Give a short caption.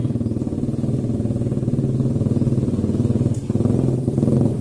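A small engine running steadily close by.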